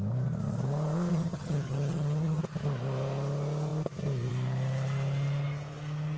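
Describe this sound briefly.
Subaru Impreza rally car accelerating away out of a junction.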